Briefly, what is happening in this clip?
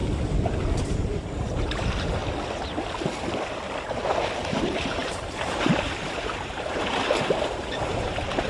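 African elephants wading and splashing in a waterhole, with scattered sloshes of water.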